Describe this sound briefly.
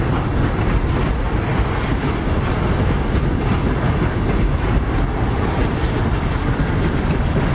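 Loaded container freight wagons rolling steadily past on the track, steel wheels clicking over rail joints.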